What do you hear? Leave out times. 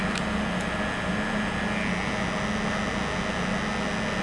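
Steady low electrical mains hum from the energized DOL starter panel, typical of an AC contactor coil pulled in.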